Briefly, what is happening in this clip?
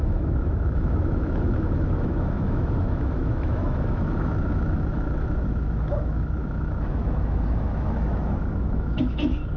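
Steady engine and road noise of a vehicle driving along a paved road.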